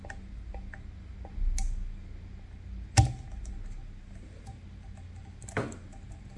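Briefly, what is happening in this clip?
Lock pick and tension tool working inside a Picard Vigie lock while it is being picked.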